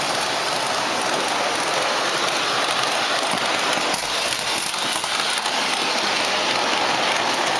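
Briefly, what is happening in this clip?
O-gauge model trains running on the layout.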